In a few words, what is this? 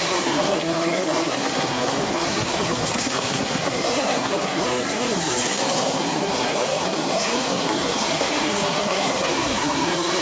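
freight train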